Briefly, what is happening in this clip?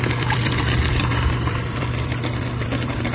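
Aerated boat bait well: water bubbling and churning steadily from the aerator, over a constant low hum.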